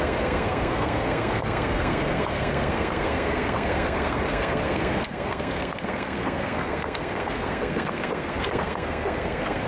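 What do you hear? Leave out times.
Shallow river rushing over stones and gravel in a steady flowing hiss.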